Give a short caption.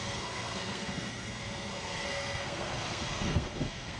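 P-51D Mustang's Packard Merlin V-12 engine running as the fighter taxis, a steady heavy drone.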